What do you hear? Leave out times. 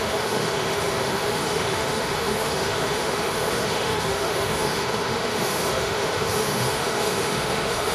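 A 100 W fiber laser cleaning head ablating the weld line of a metal pipe fitting as the fitting turns in a rotary chuck: a steady, even hiss at a constant level.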